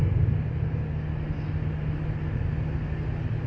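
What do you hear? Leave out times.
Diesel train engine running with a steady low rumble and hum.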